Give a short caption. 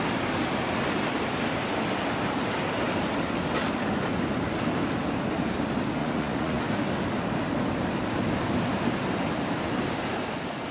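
Sea waves washing over shore rocks.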